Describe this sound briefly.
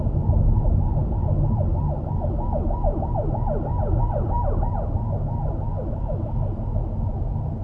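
Steady low rumble of a Mercedes-Benz W212 E-Class driving slowly in city traffic, as picked up by its dashcam.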